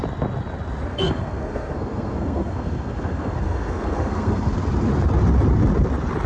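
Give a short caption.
Ride noise from a moving motorcycle: a steady low rumble of engine, road and wind.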